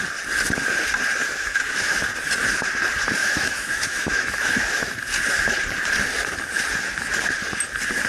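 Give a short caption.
Cross-country skis gliding over groomed snow, a steady scraping hiss, with irregular crunching knocks from ski poles planting in the snow.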